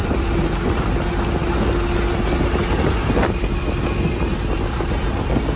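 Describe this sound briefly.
Lamborghini Aventador's V12 engine cruising at steady highway speed, heard inside the cabin as a steady drone over road and wind noise.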